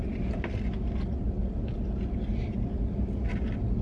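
Steady low rumble of a car idling, heard from inside the cabin, with one sharp click just over half a second in.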